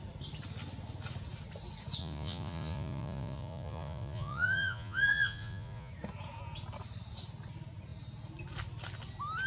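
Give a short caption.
Infant long-tailed macaque crying: short arched squeals that come in quick runs.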